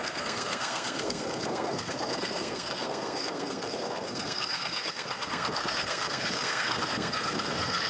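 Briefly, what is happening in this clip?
Passenger train coaches running steadily at speed, wheels clattering over the rail joints, heard from an open coach door.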